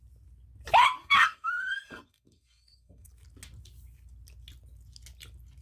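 Small dog yipping twice, sharply, about half a second in, then giving a short rising whine. After that come only scattered faint ticks and clicks.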